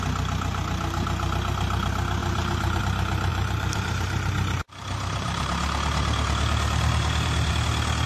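Ford compact farm tractor's engine running steadily at low speed as it tows a trailer. The sound breaks off for an instant about halfway through, then the same engine carries on.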